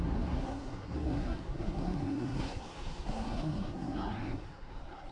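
2010 Corvette's 6.2-litre V8 accelerating hard through the gears, heard inside the cabin: the engine note rises in three pulls, falling back between them at the upshifts, and eases off near the end.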